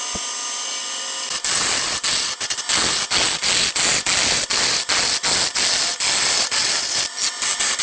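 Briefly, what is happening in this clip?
A large hardwood cylinder spinning on a wood lathe while a hand tool is held against it, cutting or scraping the surface: a loud, rapid rattling scrape.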